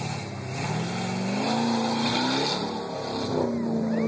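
Chevy Blazer's engine revving under load as the truck pushes through deep, sticky creek mud: the revs climb about half a second in and hold, ease off briefly near three seconds, then rise again.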